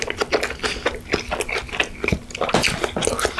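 Close-miked chewing of a grilled pita sandwich: a run of small crunches and wet mouth clicks, with one louder crunch a little before two and a half seconds in.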